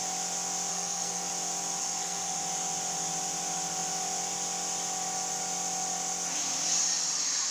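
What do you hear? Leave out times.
Air compressor running steadily under the hiss of a compressed-air spray gun spraying finish onto wood.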